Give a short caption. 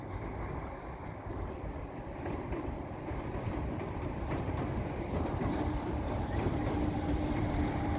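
EXO commuter train, a Bombardier ALP-45DP locomotive running on its diesel engines and hauling bi-level coaches, passing over a steel railway bridge with a heavy rumble.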